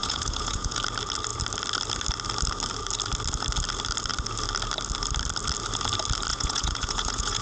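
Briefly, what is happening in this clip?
Heavy rain pattering thickly and steadily, close to the microphone, with a steady low rumble underneath.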